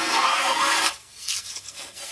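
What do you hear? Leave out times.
Poplar edge-banding trim being fitted and clamped to a desk top, with scattered knocks and clicks.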